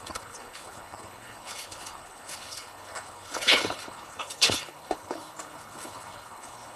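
Metal two-wheel hand truck knocking and scraping as its nose plate is pulled out from under a small granite monument set on its concrete base: a loud cluster of knocks about three and a half seconds in, then a few single knocks over the next second and a half. Steady insect buzz in the background.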